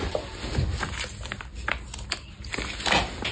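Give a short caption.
Plastic and foil snack packaging crinkling and rustling as it is handled, with many sharp clicks and knocks from tins and plastic jars being picked up and set down.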